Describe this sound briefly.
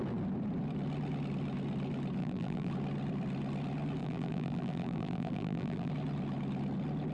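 Freshly rebuilt engine on a run stand running just after its break-in. It idles steadily.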